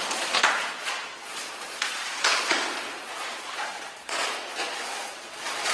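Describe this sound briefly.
Latex balloons rubbing against each other as an inflated round balloon is pushed and wedged into the twisted bubbles of purple modelling balloons, in several surges of rubbery rustling.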